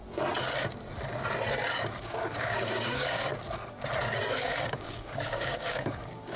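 Perforated metal pizza turning peel scraping across the oven's stone baking floor in several rough strokes as it is slid under the pizza and turns it.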